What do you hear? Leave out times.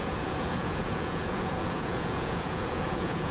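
Steady road noise heard from inside a car cruising on a highway: tyre and engine drone.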